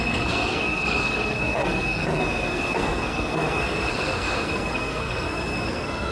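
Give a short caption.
New York City Subway R142 train pulling into the station and braking to a stop: rhythmic clatter of wheels over rail joints that spreads out as the train slows, over a rumble and a steady high wheel squeal.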